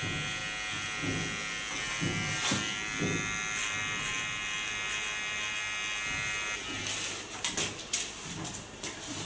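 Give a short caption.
Electric hair clipper running with a steady high buzzing whine as it carves a thin tattoo line into closely cut hair on the side of the head.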